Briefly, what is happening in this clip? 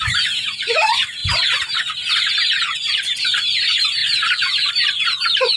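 A large flock of chickens in a shed: a dense, continuous chorus of high chirping, with now and then a louder single cluck from one bird standing out.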